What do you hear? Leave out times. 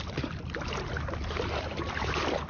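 Shallow seawater sloshing and splashing as a person wades through it, in irregular splashes over a steady low rumble.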